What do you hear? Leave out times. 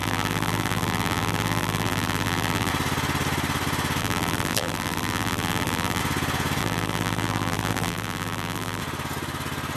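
The gasoline engine of a Woodland Mills HM130MAX portable sawmill running steadily.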